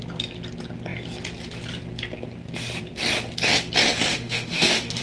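Drybar Hot Toddy heat protectant pump spray bottle misting onto hair: several quick hissing spritzes in a row, starting about two and a half seconds in, after a few faint clicks.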